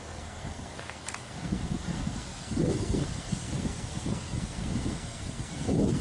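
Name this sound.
wind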